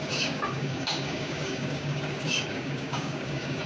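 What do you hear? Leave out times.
A metal spatula clinking and scraping against a metal karahi as fried potato pieces are lifted out of hot oil into a steel bowl. There are about eight sharp clinks over a steady frying hiss.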